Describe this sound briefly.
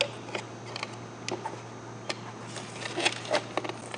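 Scattered plastic clicks, taps and scraping as a round speedometer gauge is handled and pushed into a 3D-printed plastic cluster housing.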